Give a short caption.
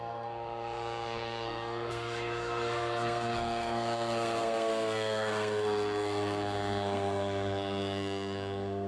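Radio-controlled model biplane's engine and propeller running steadily in flight.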